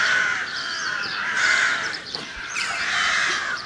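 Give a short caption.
A flock of crows cawing, many calls overlapping without a break, with a brief rustle or crack of branches a couple of times.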